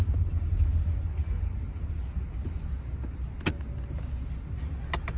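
Steady low rumble of a car's engine and road noise heard from inside a taxi's cabin while it drives, with a few short clicks in the second half.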